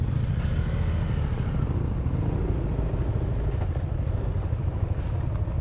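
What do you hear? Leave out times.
Motor scooter engine running with road and wind noise on a rough dirt track.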